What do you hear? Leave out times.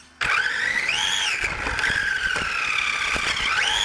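Radio-controlled racing saloon car's motor and drivetrain whining as the car drives. The pitch rises and falls with its speed.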